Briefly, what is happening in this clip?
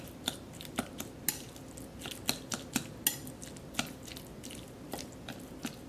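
Chopsticks mixing seasoned sliced beef in a ceramic bowl.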